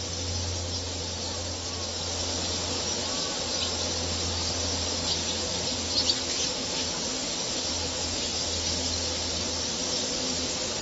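A steady high-pitched drone of insects over a steady low hum, with a few brief high chirps about halfway through.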